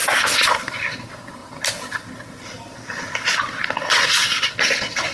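Paper pages of a picture book rustling and flipping as it is opened and handled, in scattered soft clicks and rustles with a quiet stretch midway.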